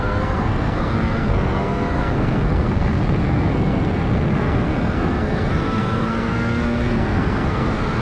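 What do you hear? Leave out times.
Ducati Panigale V4 SP's 1103 cc V4 engine accelerating hard through the gears, the revs climbing again and again and dropping back at each quickshifted upshift.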